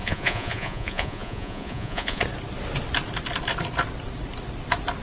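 Typing on a computer keyboard: irregular key clicks at uneven intervals, some in quick runs and some spaced out, over a steady low background hum.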